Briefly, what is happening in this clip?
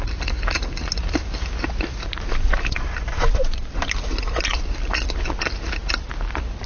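Close-miked chewing and biting of soft rice-flour cake with a cream topping: a steady run of wet mouth clicks and smacks. A steady low hum sits underneath.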